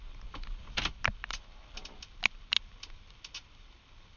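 A quick run of about a dozen sharp, irregular clicks and taps, the loudest about halfway through, over a low rumble.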